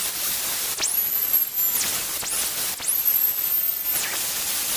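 Electric angle grinder cutting the end off a steel wishbone tube. The wheel makes a steady, harsh hiss in the metal, and the motor's high whine spins up and drops away several times as the trigger is pulled and released.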